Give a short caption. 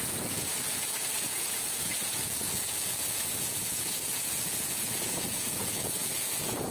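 Heavy rain falling as a steady rushing hiss, with no pause in the downpour.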